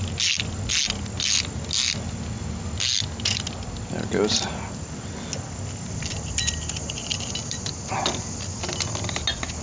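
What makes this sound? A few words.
ratchet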